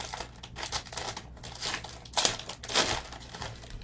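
Shiny trading-card pack wrapper crinkling as it is torn open and handled, in a run of irregular crackles that are loudest about two and a half and three seconds in.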